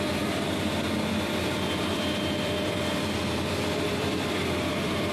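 Steady drone of a concrete pump and ready-mix trucks' diesel engines running during a slab pour, a low hum with a few held tones and no breaks, heard through window glass.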